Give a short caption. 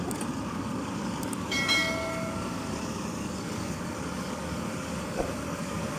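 Case IH self-propelled windrower mowing grass, its diesel engine and cutting header running steadily and growing slowly fainter as it moves off.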